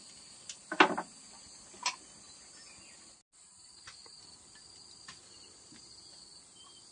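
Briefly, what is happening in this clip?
Insects chirring in a steady, high-pitched drone.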